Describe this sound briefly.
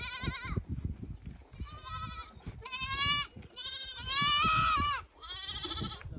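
Young goat kids bleating, a string of about seven high, wavering calls, the last one longer and louder, as a kid is bottle-fed with milk. Scuffing and handling noise sits low underneath.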